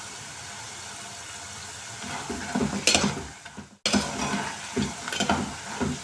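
Plantain chip slices deep-frying in hot oil in an aluminium pot: a steady sizzle, joined about two seconds in by a slotted spoon stirring and scraping through the slices. The sound cuts out briefly just past the middle. The oil is still bubbling, the sign that the chips are not yet fully fried.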